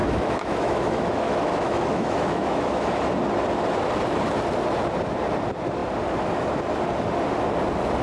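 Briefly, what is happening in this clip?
Steady rush of wind on the microphone and the wash of the sea, heard from the open deck of a moving ferry.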